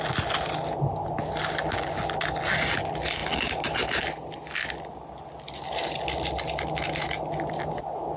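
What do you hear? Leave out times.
Light crackling, clicking and scraping from fingers handling slime and a small zippered coin purse.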